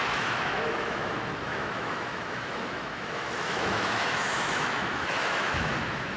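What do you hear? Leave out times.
Hockey skates scraping and carving across rink ice during play.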